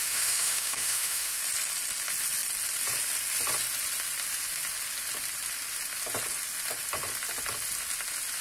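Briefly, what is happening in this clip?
Chopped spinach with onion and garlic sizzling in hot oil in a frying pan, a steady hiss, while a wooden spatula stirs it, scraping and knocking against the pan now and then.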